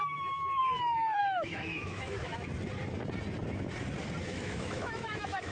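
A girl's long, high scream, sliding down in pitch and breaking off after under two seconds. It gives way to a steady rushing noise with faint voices as the ride swings.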